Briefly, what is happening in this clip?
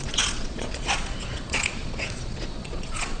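A person chewing a mouthful of crispy fried Nagasaki sara udon noodles close to the microphone.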